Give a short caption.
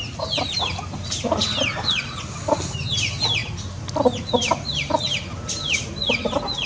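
Small chicks peeping without pause, many short high notes that each fall in pitch, over a hen's low clucking.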